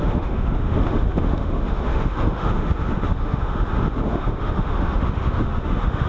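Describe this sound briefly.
Car driving at speed on a track, heard from a camera mounted outside low on its flank by the front wheel: steady road and tyre roar with wind rushing over the microphone.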